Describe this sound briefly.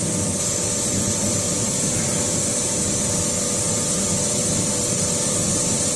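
CNC metal spinning machine running, turning a sheet-metal fan impeller shroud blank while the forming roller works it: a steady, unchanging hum and whine with a high hiss.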